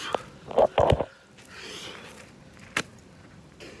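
Close-up handling noise on the filming phone as it is moved and set down: rubbing, three loud sharp knocks about a second in, and a single sharp click near three seconds.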